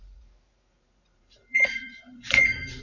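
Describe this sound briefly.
Samsung top-load washing machine's control panel beeping as its buttons are pressed.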